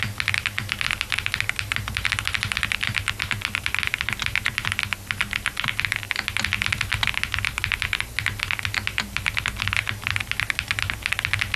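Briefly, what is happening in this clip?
Continuous fast typing on a Meletrix Zoom98 custom mechanical keyboard with TTC Block switches and GMK keycaps: a dense, unbroken run of key clicks.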